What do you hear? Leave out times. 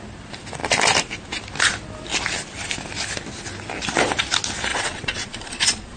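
Hands opening a Kinder Joy plastic egg: a few sharp plastic clicks and snaps.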